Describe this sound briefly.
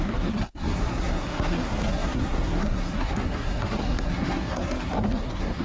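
Wind buffeting an action camera's microphone over the crackle of a pack of mountain bikes' tyres and rattling bikes on a dirt trail covered in dry leaves.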